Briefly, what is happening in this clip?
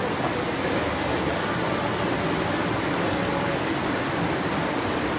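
Heavy rain mixed with hail pelting stone paving and metal railings.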